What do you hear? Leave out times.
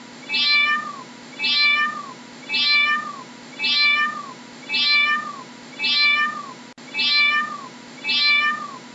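A domestic cat meowing over and over.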